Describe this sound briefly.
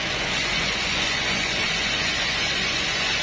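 Sawmill band saw running steadily and cutting through a teak log: a constant motor hum under a loud hiss of the blade in the wood.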